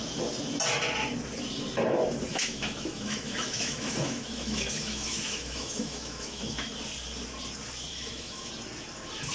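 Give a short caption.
Kitchen tap running into a stainless steel sink as plastic water bottles are rinsed and filled, with a few sharp knocks of bottles and dishes against the sink.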